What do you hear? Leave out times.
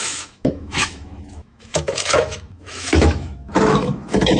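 Water hissing and bubbling in a bowl around a capsule fruit-and-vegetable purifier.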